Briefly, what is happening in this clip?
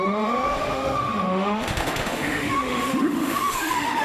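A car drifting.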